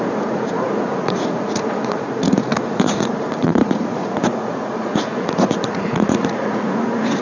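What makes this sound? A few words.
touchscreen taps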